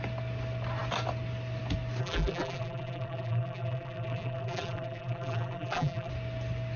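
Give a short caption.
Hard plastic parts of a Bissell PowerForce Helix upright vacuum clicking and knocking as its hose is pushed into place and handled during assembly.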